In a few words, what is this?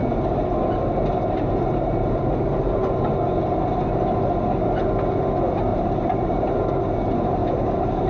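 tractor engine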